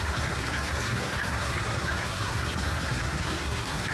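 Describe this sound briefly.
Pond water running and trickling steadily, with a few faint clicks.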